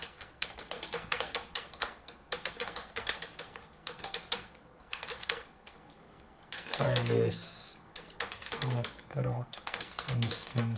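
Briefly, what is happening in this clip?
Computer keyboard being typed on.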